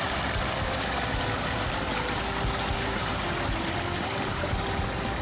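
Steady noise of running water, even and unbroken.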